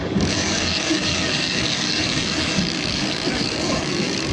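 Big-game fishing reel's clicker ratchet screaming steadily as a fish pulls line off the spool, starting about half a second in, over the low rumble of the boat's engines and wake.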